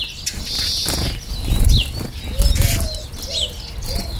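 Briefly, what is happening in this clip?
A flock of Eurasian siskins at seed feeders: repeated bursts of wing flapping as birds fly in and out.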